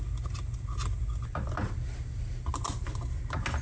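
Light, irregular clicks and taps, about half a dozen, as parts are handled and fitted on a chainsaw's plastic housing, over a steady low hum.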